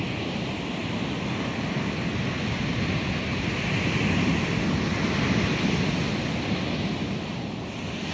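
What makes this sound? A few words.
ocean waves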